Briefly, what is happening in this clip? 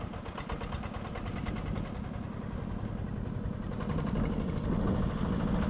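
Single-cylinder diesel engine of a two-wheel walking tractor (gyeongungi) pulling a trailer. It chugs loudly with a rapid, even knock as the tractor drives off.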